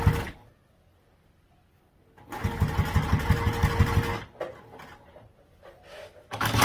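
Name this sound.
sewing machine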